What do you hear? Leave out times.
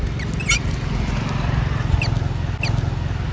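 Wind rumbling on the microphone, with a few short high squeaks from a small animal.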